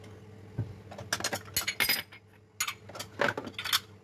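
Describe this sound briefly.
Ceramic and plastic dishes clinking and knocking as they are washed and stacked in a dish rack at a sink.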